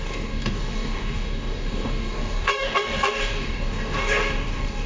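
Vehicle horn honking twice: a longer honk about two and a half seconds in and a shorter one about a second later. Underneath runs the steady hum of the bus engine idling, with a couple of light clicks at the start.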